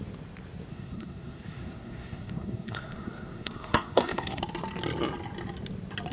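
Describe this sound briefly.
A man chugging a can of beer.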